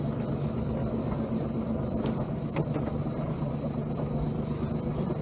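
Sailing yacht's inboard engine running steadily at idle, a low even hum, with a single sharp knock near the middle.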